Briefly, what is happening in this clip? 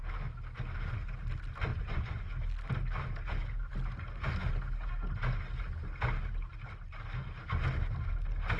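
Wind rumbling heavily on the microphone while lake water splashes and slaps irregularly against the hull of a 1971 AMF Sunfish sailboat under sail in choppy water.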